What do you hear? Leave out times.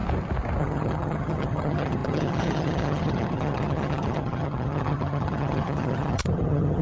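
Wind buffeting the microphone over the road noise of a pickup truck driving with a trailer in tow.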